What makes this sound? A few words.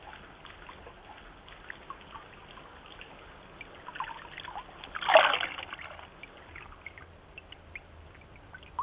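water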